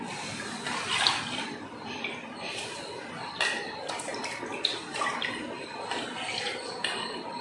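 Boiling water in a pan sloshing and splashing as soaked foxtail millet is stirred into it with a wooden spatula, with irregular small splashes and knocks, the sharpest about a second in.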